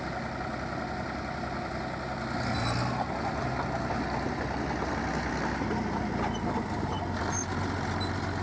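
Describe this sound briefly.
Vintage crawler bulldozer engine running steadily under load as the machine pushes earth with its blade.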